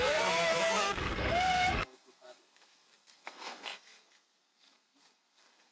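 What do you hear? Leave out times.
Loud rushing water and wind with people yelling as a small passenger boat is hit by a breaking wave.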